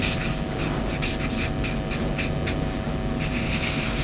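Marker drawing on flip-chart paper: faint, short, irregular scratching strokes, thinning out after about three seconds.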